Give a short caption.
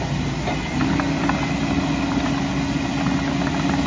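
Heavy construction machine engine, a dump truck or excavator at earthworks, running steadily.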